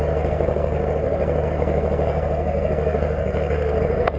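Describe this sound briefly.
Lada Niva's four-cylinder petrol engine held at high, steady revs as the car churns through deep mud.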